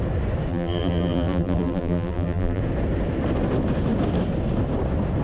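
Unpowered soapbox cart rolling fast downhill on asphalt: a loud, steady rumble from its small hard wheels and body, with frequent short rattles and jolts over the rough road surface. A brief high, steady tone sounds about half a second in.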